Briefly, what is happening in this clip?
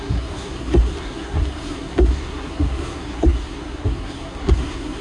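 Car windshield wipers sweeping back and forth across a rain-soaked windshield.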